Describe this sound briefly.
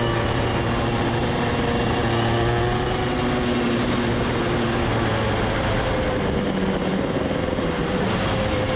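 Onboard sound of a shifter kart's two-stroke engine pulling the kart along at low speed. Its pitch climbs steeply in about four short rises and sinks back or holds steady between them.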